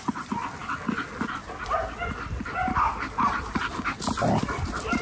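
Several dogs playing and tussling together, heard faintly: scattered short, quiet vocal sounds and scuffling.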